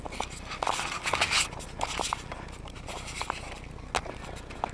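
Handling noise of a small action camera being picked up and carried: rustling and scraping against the microphone with scattered sharp knocks, the loudest a little after four seconds in.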